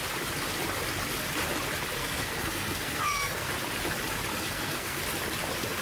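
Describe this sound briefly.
Steady hiss of running water.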